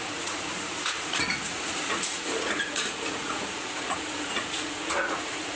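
Metal hand tools (steel bars and a spanner) clinking and knocking against each other now and then, a handful of sharp clinks, over a steady low machine hum.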